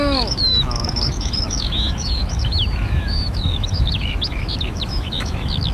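Songbirds chirping and warbling in a rapid, continuous stream over a low wind rumble. A held pitched tone glides down and stops in the first half-second, and a similar tone slides back up just at the end.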